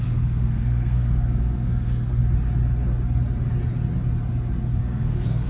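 Steady low mechanical hum with a faint thin high tone above it. A few faint light ticks near the end.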